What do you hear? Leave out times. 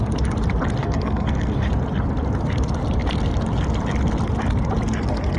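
Waterfowl calling, with honks and quacks, and scattered short clicks over a steady low background rumble.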